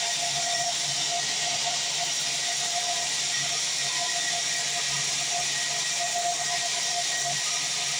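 Large vertical bandsaw mill running without a cut, a steady hiss of the moving blade and wheels with a constant whine underneath.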